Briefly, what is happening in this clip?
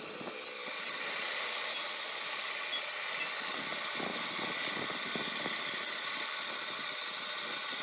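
Old pedestal drill press running, its twist bit cutting into a steel flat bar. A steady cutting noise with frequent sharp clicks throughout.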